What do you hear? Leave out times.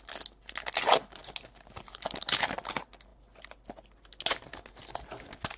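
Trading card pack wrapper crinkling and tearing open, with cards rustling and snapping as they are flipped through in the hands. It comes as an irregular run of crisp rustles and short snaps.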